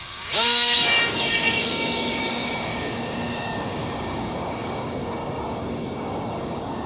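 Electric motor and propeller of a small homemade foam RC glider spinning up suddenly to full throttle, the whine rising in pitch, then running steadily and fading as the plane flies away.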